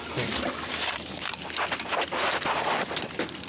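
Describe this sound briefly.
Old metal toolbox dragged up a rocky, gravelly bank on a rope.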